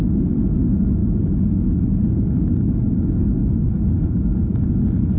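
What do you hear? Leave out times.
Cabin noise inside a Boeing 737-800 as it lands.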